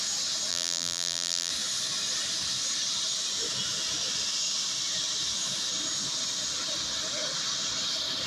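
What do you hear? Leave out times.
Helicopter engine and rotor running on the ground: a steady, loud, hissing rush with no break.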